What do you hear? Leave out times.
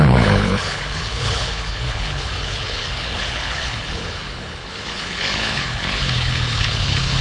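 Enduro motorcycles passing one after another, about four of them. Each engine grows louder as it nears and fades as it goes, over a steady background of engines further off.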